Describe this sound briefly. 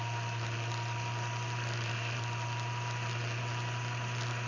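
Motorcycle engine running steadily under way, its pitch slowly falling as the revs ease off, heard from a camera mounted on the bike. Wind rushes over the microphone throughout.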